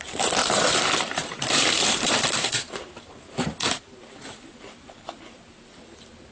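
Lay's potato chip bag crinkling loudly as it is handled, for about two and a half seconds, followed by two short clicks.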